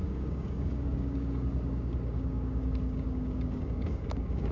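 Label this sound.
bus engine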